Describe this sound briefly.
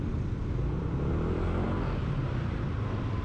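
Yamaha motor scooter riding through city traffic: its engine running under a steady low rumble.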